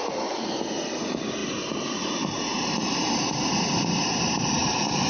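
A steady rushing noise that grows slowly louder, with scattered faint clicks.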